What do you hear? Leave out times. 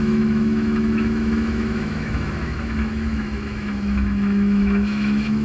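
Race car engine running at low revs, picked up by a camera mounted on the car.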